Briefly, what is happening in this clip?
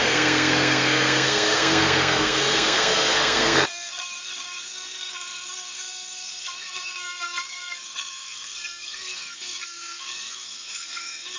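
A power tool working wood runs loudly, a harsh noise over a steady hum.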